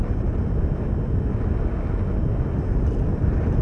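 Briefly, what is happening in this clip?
Onboard in-flight noise of a foamboard RC plane: wind rushing over the camera's microphone mixed with its brushless motor and propeller.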